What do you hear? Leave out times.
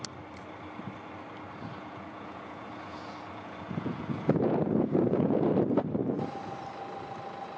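A motor vehicle engine running steadily.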